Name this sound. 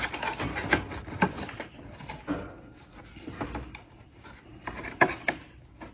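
cardboard box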